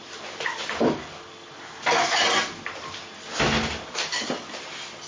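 Kitchenware clattering as a cutting board is taken out and handled: a knock about a second in, a longer rattling clatter around two seconds, then a heavier thump and a few small clicks.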